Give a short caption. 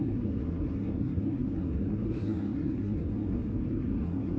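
A train running, heard from inside the carriage: a steady low mechanical drone with rolling noise.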